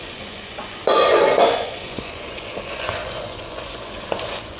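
Diced pheasant sizzling in hot curry paste in an enamelled pot as it is stirred with a wooden spoon. A sudden louder burst of sizzling about a second in fades over the next second into a steady low sizzle, with a few light knocks near the end.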